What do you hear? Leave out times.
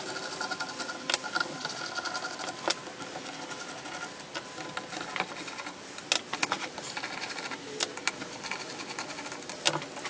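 Ratchet wrench clicking as small rusted bolts are backed out of a cast transaxle case, with scattered metallic clicks and clinks.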